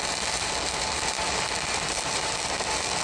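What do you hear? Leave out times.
Stick-welding arc of a 3/32 7018 electrode at about 83 amps, making a steady, dense crackle while running an uphill fillet weld.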